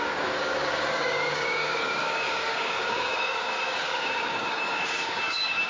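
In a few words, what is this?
jet engine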